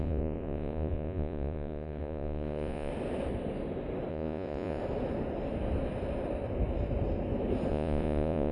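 Surf breaking and washing over the shore close to the microphone: a steady rush with a low rumble, swelling a little as a wave breaks near the end.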